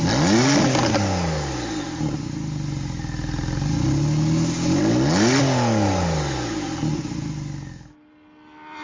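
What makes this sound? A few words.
car engine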